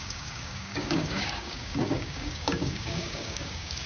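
Hot cooking oil sizzling steadily as battered food deep-fries, broken by a few sharp clicks.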